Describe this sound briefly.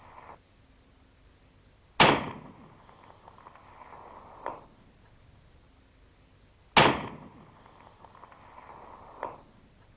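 Three shots from a Sharps rifle in .45-120, each a loud sharp report with a short fading echo.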